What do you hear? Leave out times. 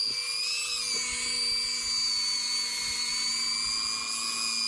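Small electric motor whining steadily, plausibly an electric fishing reel winding in line with a heavy fish on. Its pitch dips briefly now and then as if under load.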